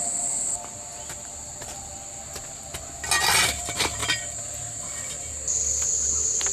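Insects drone steadily at a high pitch, the sound shifting abruptly as the scene changes. About three seconds in, a short loud scraping rattle and a few clicks come as glowing coals in a clay fireplace are raked with a stick.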